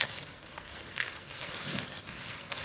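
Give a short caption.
Bean plant leaves rustling and brushing against the phone as a hand moves through the foliage.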